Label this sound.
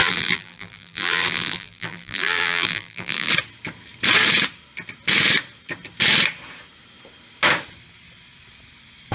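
air tool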